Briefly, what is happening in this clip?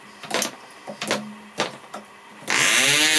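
PAW .55 model diesel engine being flicked over by hand, with four sharp clicks of the propeller strokes.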